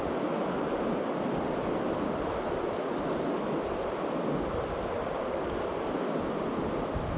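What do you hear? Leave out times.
Fast river current rushing steadily, close by, with water churning around the legs of a wading angler.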